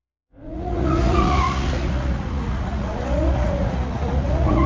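Car tyres squealing as a BMW spins donuts, the squeal wavering up and down in pitch over a steady low rumble. The sound starts abruptly about half a second in.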